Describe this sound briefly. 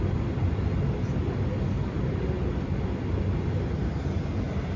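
Steady low hum inside an airliner cabin on the ground, from the aircraft's air-conditioning and onboard systems running.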